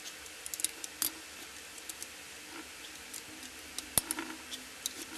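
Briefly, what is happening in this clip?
Steel hand tools working the cylinder-head bolts of a Honda 125 twin engine: a 12 mm spanner and a socket wrench loosen the camshaft-holder bolts a quarter turn at a time. The work gives scattered short metallic clicks and clinks.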